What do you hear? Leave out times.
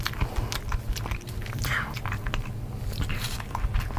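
Close-miked chewing and biting of rice, egg curry and crisp papad: a steady run of small crunches and wet clicks.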